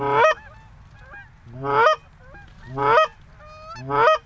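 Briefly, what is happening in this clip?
Canada geese honking as a flock circles overhead, answered by hunters' goose calls.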